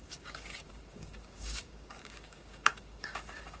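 Oracle cards being drawn from a deck and laid down on a cloth: soft rustles and slides, with one sharp card snap about three seconds in.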